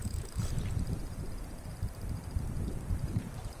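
Wind buffeting the microphone, a steady low rumble, over the sound of the river around a wading angler. A faint rapid ticking runs through the middle.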